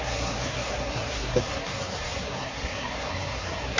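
A steady low mechanical hum, with a soft knock about one and a half seconds in and two sharp clicks near the end.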